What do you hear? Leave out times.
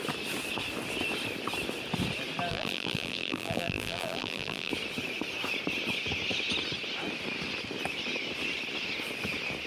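A horse's hooves on a dirt trail, heard from the saddle as irregular soft knocks and clicks, with faint distant voices and a steady high-pitched hiss in the background.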